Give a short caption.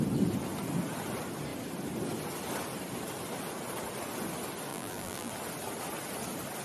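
Heavy rain falling steadily on tree foliage. A low rumble of thunder.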